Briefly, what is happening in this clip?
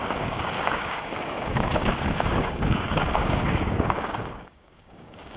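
Wind buffeting the microphone of a mountain biker's action camera over the rumble of tyres rolling on a dirt trail, with scattered knocks and rattles as the bike goes over bumps.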